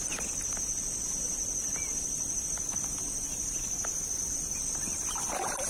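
Steady high-pitched insect chorus, like crickets, trilling without a break. A brief soft rustle with a click comes near the end.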